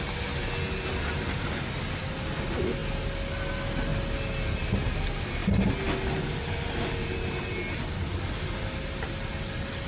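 Steady hum of a distant motor with a slowly wavering pitch, and a few short knocks, the loudest about five and a half seconds in.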